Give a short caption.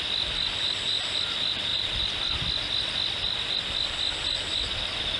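Insects singing: a steady high-pitched pulsing trill.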